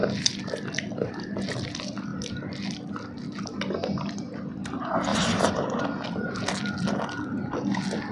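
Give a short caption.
Close-miked chewing and biting of fried fish and rice eaten by hand, with crunches and wet mouth clicks coming irregularly all the way through. A steady low hum runs underneath.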